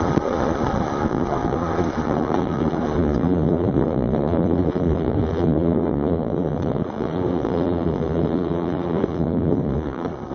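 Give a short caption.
Wind rushing over the microphone and skis hissing over packed snow during a fast downhill ski run: a loud, steady rush with no letup.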